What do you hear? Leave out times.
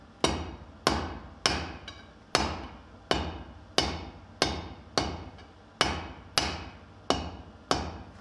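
Blacksmith's hand hammer striking a red-hot steel bar on an anvil. One blow comes first.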